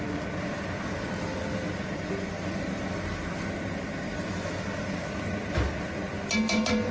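Metal tongs stirring beef stew in a cast iron Dutch oven, with a few sharp clinks of the tongs against the pot about six and a half seconds in, over a steady background noise.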